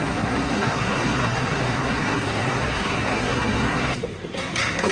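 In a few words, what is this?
motor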